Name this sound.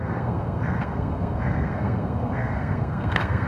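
bird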